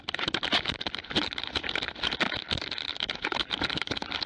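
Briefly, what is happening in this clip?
Rushing, scraping and crackling as a GoPro strapped to a running hunting dog is jostled and brushed through forest undergrowth. It comes in long loud bursts broken by a few short, quieter pauses.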